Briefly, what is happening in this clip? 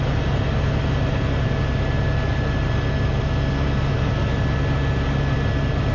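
Helicopter in flight, heard from inside the cabin: a steady, loud low drone of rotor and engine with a constant high whine over it.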